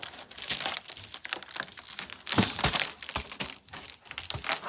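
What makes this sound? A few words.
foil balloon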